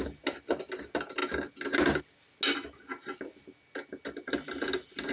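Hands handling the plastic back cover and stand of an Acer all-in-one PC: irregular clicking and scraping of plastic parts, with one sharp click about two and a half seconds in.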